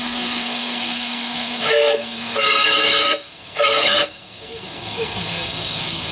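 Miniature 7.5-inch gauge live steam locomotive hissing steadily as steam blows from its smokestack, with the steam whistle sounding a short toot about one and a half seconds in, then two stronger blasts of under a second each around the middle.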